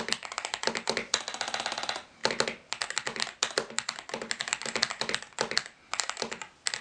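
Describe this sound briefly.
Fast typing on a custom mechanical keyboard with lubed Akko Radiant Red linear switches in an aluminium-plated Tester68 case, dampened with foam, fabric, cotton and tape mods: a dense stream of keystroke clacks with a few brief pauses.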